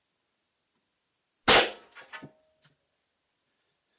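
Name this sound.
revolver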